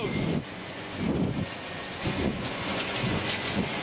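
Citroen C2 rally car driven hard on a gravel stage, heard from inside the cabin: the engine revs rising and falling under a dense, rain-like spray of loose gravel hitting the underbody and wheel arches.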